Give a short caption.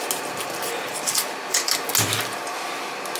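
Knife cutting through a red sea bream on a plastic cutting board: irregular sharp clicks and scrapes as the blade works along the fish.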